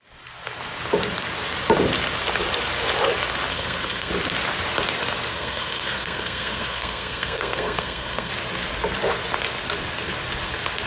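Sliced onions sizzling in hot oil in a frying pan, a steady hiss with scattered sharp crackling pops. The sizzle starts about half a second in and drops off near the end.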